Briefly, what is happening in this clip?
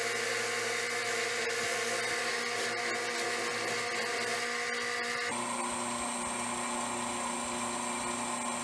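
Lathe motor running steadily with buffing wheels spinning on the spindle while an Alumilite pen tube is buffed against them.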